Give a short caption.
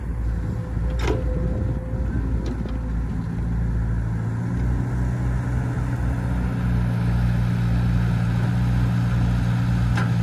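Crawler excavator's diesel engine running steadily.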